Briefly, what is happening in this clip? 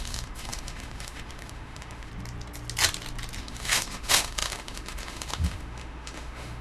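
Foil wrapper of a trading-card pack being torn open and crinkled by hand.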